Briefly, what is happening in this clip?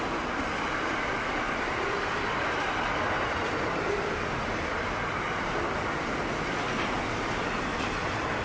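Long container freight train rolling past at speed.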